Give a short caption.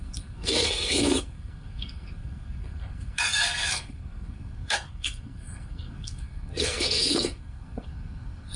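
Chicken soup being slurped off a metal spoon.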